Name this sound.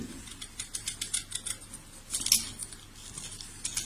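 knife scraping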